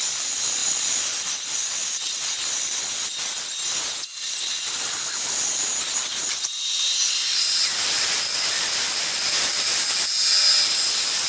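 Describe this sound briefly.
Benchtop band saw running, its blade cutting a wooden axe-handle blank along a curved line: a steady high hiss with a faint whine.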